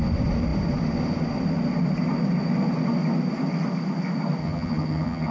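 Commuter train's low, steady rumble fading away as it leaves.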